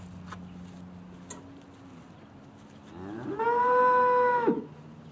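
A Charolais cow mooing once: a single call of about a second and a half that rises in pitch, holds steady, then drops away at the end.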